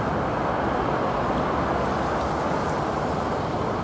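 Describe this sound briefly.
Jet engines of a Boeing 737-800 (CFM56-7B turbofans) climbing out overhead.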